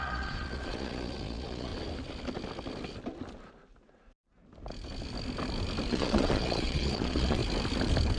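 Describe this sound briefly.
Mountain bike ridden fast down a dirt forest singletrack, heard from a camera on the rider: wind rumbling on the microphone over tyre noise and the rattle of the bike.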